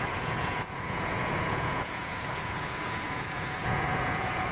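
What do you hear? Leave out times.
A machine running steadily: an engine-like drone with a few steady tones, whose character changes abruptly several times.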